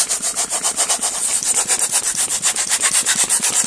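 Hand air pump worked in quick, even strokes, puffing air to blow dust out of a desktop computer's case: a faint rhythmic hiss of short puffs, several a second.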